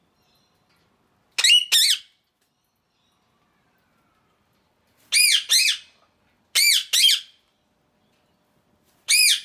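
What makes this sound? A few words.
parrot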